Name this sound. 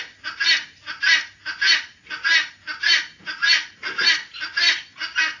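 guineafowl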